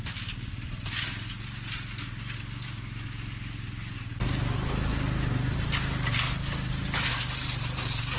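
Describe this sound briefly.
A cargo motor tricycle's engine running steadily while it tows a spoked-wheel hay rake, with dry hay rustling and scraping under rakes and forks.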